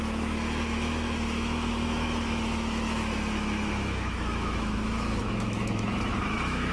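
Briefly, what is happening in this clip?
ATV engine running steadily at an even pace.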